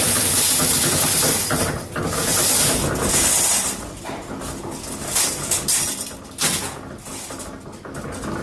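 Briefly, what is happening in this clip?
Stamped stainless-steel sheet scrap rattling and clattering as it is handled.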